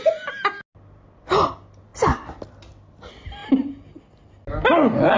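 Brief laughter, then a dog's short sneeze-like puffs of breath, twice, followed by a small snort. About a second before the end a loud pitched voice starts.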